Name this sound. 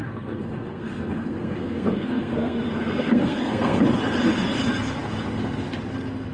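vehicle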